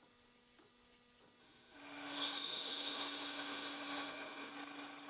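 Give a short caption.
Vertical milling machine running.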